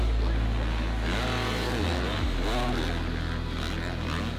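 Supercross dirt bikes racing, their engines revving up and falling back repeatedly as they ride the track.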